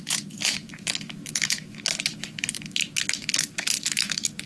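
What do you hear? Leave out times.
Foil Pokémon booster pack wrapper crinkling and tearing, with cards being handled. It goes in scattered crackles and rustles.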